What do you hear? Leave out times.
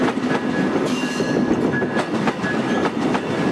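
VIA Rail Siemens Venture passenger train approaching, its engine drone growing louder and wavering up and down in pitch.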